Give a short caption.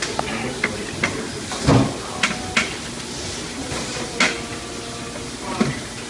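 Irregular light clicks and taps, about ten in all.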